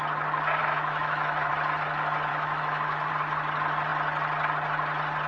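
Zenith STOL CH 750 light aircraft's engine and propeller running steadily at taxi power, heard inside the cockpit as an even drone with a constant low hum.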